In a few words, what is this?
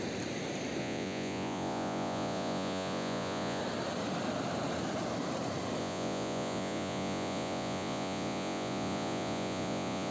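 river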